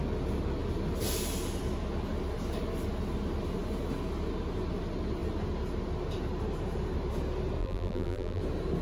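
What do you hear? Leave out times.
Steady drone of a DC Circulator transit bus's engine and road noise, heard from inside the bus while it is moving.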